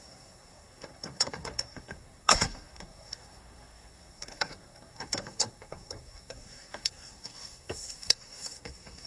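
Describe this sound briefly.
Scattered clicks and knocks as a truck cab door and the things inside the cab are handled.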